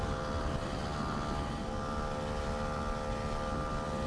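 The 49cc engine of a Motoped motorized bicycle running steadily at cruising speed, its pitch holding level, with wind rumbling over the microphone.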